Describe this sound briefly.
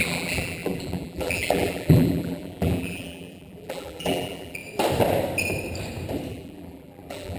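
Doubles squash rally.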